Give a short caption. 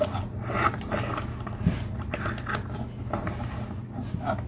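Scattered small clicks and taps of hard plastic as a Transformers Generations Skullgrin action figure is posed by hand, its limbs and pickaxe being adjusted, over a low steady hum.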